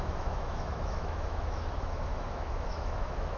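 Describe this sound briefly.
Steady outdoor rushing rumble with small birds giving short, high chirps here and there throughout.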